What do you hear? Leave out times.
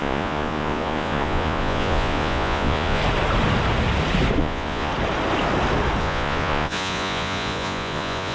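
Class II whitewater rushing and churning around a kayak, close to the microphone, with wind buffeting the mic.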